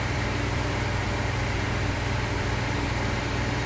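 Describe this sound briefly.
Steady home office room tone: an even hiss with a low, constant hum underneath, no change throughout.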